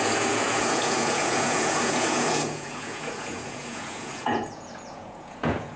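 Bathroom basin tap running, with the flow dropping sharply about two and a half seconds in, then hands rubbing soap over the basin. Two sharp knocks come near the end.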